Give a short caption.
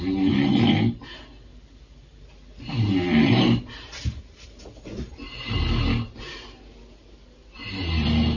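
A man snoring in his sleep.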